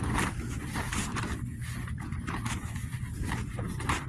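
Hammock tarp flapping and snapping irregularly in strong gusting wind, with heavy wind rumble on the microphone.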